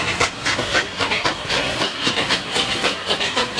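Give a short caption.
Narrow-gauge steam train on the move: coaches clacking steadily over the rail joints with the 2-8-2 steam locomotive working ahead and some steam hiss.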